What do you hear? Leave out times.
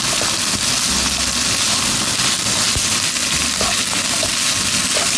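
Ground beef and vegetables stir-frying in a hot pan: a steady sizzle, with frequent light clicks and scrapes as a spatula stirs the food.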